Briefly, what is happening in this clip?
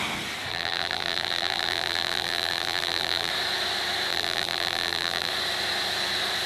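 Pressure washer spraying a jet of water over a car's bodywork, a loud hiss that flickers as the lance sweeps.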